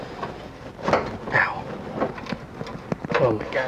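A man straining and muttering under his breath while fitting nuts by hand at the base of a carburetor on an air-cooled VW engine, with a few sharp small clicks of parts being handled.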